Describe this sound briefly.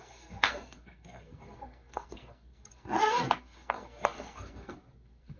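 Makeup items being handled on a counter: scattered clicks, taps and short rubbing scrapes.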